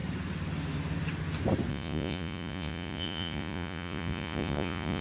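A motor vehicle engine running steadily in the background, stopping about one and a half seconds in, with scattered clinks of metal hand tools against a dismantled engine.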